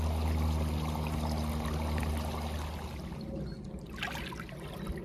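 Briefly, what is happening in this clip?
Small freshwater stream trickling and gurgling over stones and mud.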